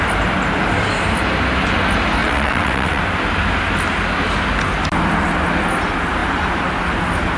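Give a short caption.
Steady outdoor background noise, an even rush with a faint low hum underneath.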